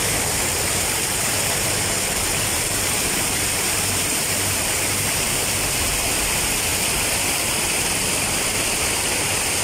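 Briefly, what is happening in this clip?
Water running steadily through the channel of a garden miniature landscape, an even rushing sound with a faint low hum underneath.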